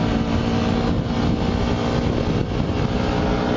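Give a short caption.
Motorcycle engine running at a steady cruise of about 65 km/h, a constant hum under heavy wind and road noise.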